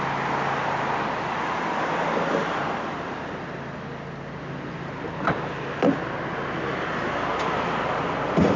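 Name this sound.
street noise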